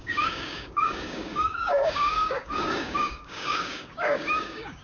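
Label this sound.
dog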